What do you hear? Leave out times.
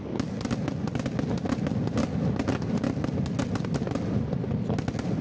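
Daytime fireworks display: a dense barrage of aerial shell and firecracker bangs.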